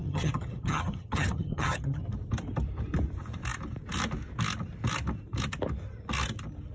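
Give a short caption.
Hand ratcheting tool clicking as screws are driven into the boat's cable bracket.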